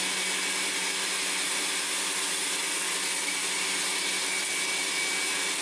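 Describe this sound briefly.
Hoover Senior 652A upright vacuum cleaner running steadily through its hose and above-floor tool, with its drive belt off so only the motor and fan are turning: a steady hum under a high whine and a rushing of air. A few brief ticks, as spilled rice is drawn up the hose.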